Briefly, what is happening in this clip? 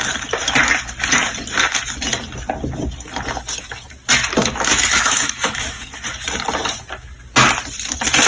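Reformed gym chalk blocks crushed and crumbled in bare hands: irregular dry crunching and gritty crumbling, with a few sharp cracks as pieces snap apart.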